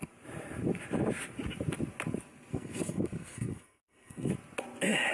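Shoes scuffing and knocking against a concrete wall and hands slapping onto a railing during a parkour climb, a string of short sharp knocks and scrapes, with bursts of hard breathing and grunts of effort.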